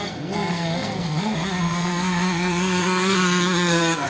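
85cc two-stroke motocross bike engine revving, its pitch rising and falling for the first second or so, then held at steady high revs before the throttle is suddenly shut off near the end.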